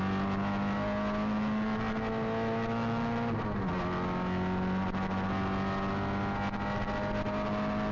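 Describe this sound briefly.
Opel Astra rally car's engine under hard acceleration, heard from inside the cabin.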